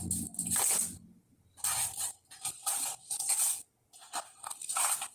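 A small cardboard jewellery gift box being handled and opened: a string of short, scratchy rustles and scrapes, the loudest about half a second in.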